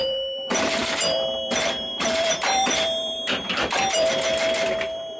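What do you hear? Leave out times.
Chime box of a 1973 Williams Travel Time pinball machine, fitted with Gottlieb chime bars, ringing during play: a dozen or more sharp strikes in quick bunches, each sounding one of a few bell-like notes that ring on and fade.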